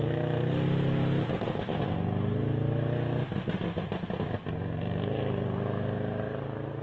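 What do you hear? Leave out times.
Rally car engine approaching and passing through a gravel hairpin, revving hard, its pitch rising and falling with throttle and gear changes. A run of sharp cracks comes as it nears.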